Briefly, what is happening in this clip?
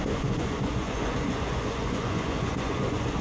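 Coaches of the Coimbatore–Tirupati Intercity Express running on the track: a steady rumble with the wheels clacking over the rails at irregular moments.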